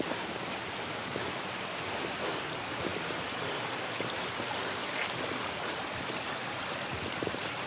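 Shallow mountain stream trickling steadily over stones, with a few faint clicks of footsteps on the wet rocks.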